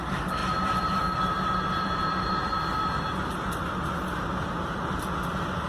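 Twin WDM-3A diesel-electric locomotives with ALCO 251 engines, running steadily under load as they pull a passenger train away from the platform. Near the start a steady high-pitched tone sounds over the rumble for about three seconds.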